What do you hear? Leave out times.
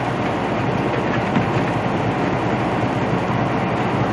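Steady cab noise of a Peterbilt semi truck cruising at highway speed: engine drone mixed with tyre noise on wet pavement.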